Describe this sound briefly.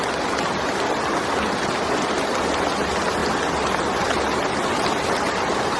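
Steady rainfall: a dense, even hiss of many drops, unchanging throughout.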